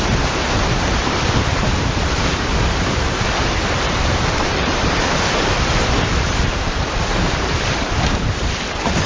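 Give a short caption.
Whitewater rapids rushing loudly around an open canoe as it runs downstream, with wind noise on the microphone.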